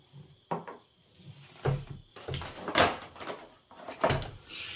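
Handling noises: a few separate knocks and clunks as objects are moved about, picked up and set down.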